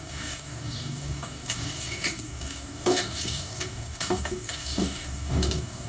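Paratha frying in ghee in a nonstick pan with a steady sizzle. A metal spatula clicks and scrapes against the pan several times from about one and a half seconds in.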